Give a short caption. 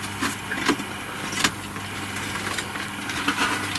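Several short clicks and light knocks.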